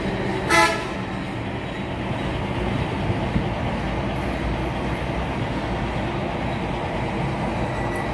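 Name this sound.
traffic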